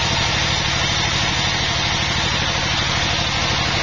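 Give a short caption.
Sawmill band saw running steadily with a hum while its blade rips a long mahogany board being fed through it.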